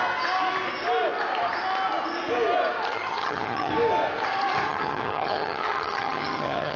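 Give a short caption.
A basketball being dribbled on a hardwood gym floor during a game, with crowd and player voices echoing in the hall and short sharp knocks scattered throughout.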